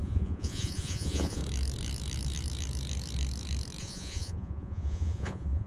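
Fly reel's click-and-pawl drag ratcheting in quick, regular pulses for about four seconds while a hooked trout is played. A single sharp knock comes a little later.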